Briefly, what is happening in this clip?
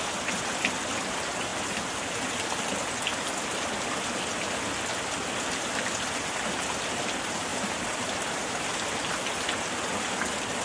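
Steady rain: an even, unbroken hiss with scattered sharp ticks of single drops landing close by.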